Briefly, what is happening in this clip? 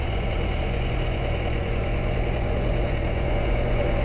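Tractor diesel engine running steadily at low revs, with small rises and falls in level.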